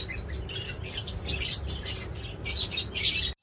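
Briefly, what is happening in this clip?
Lovebirds chirping and chattering in short, high-pitched bursts.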